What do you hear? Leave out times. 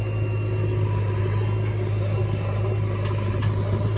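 Diesel engines of a JCB 3DX backhoe loader and a Mahindra tractor running with a steady low drone.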